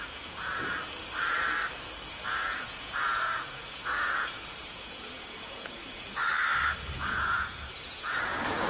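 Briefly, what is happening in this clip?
A crow cawing over and over, about a dozen short caws at uneven intervals.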